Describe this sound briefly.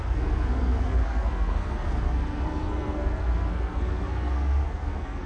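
Casablanca Four Seasons III ceiling fan running, heard as a steady rushing noise with a strong low rumble.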